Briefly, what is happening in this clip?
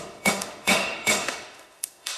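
Hand hammer striking a glowing steel bar on an anvil to straighten it: a light tap.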